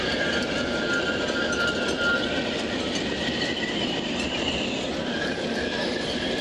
Granville, France - port du hérel/tempête
a lot of wind
boats and wires as heolian harp
December 2013